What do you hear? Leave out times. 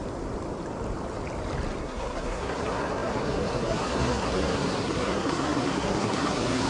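Ocean surf washing around the legs and breaking, with wind noise on the microphone.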